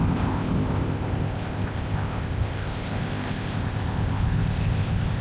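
Street traffic: a low engine rumble from passing motor vehicles, swelling as one draws closest about three to five seconds in, then easing.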